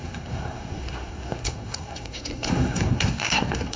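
Handling noise from small equipment being moved and adjusted: a few isolated light clicks, then a quick run of clicks and knocks in the last second and a half.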